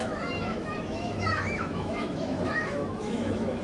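Babble of many overlapping voices from a church congregation, children's voices clearly among them, with a brief click just after the start.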